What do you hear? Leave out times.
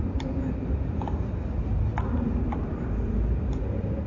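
Computer mouse clicking.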